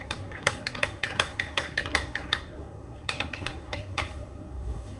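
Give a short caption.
Metal spoon stirring custard powder into cold milk in a small glass cup, clinking rapidly and unevenly against the glass to break up the lumps.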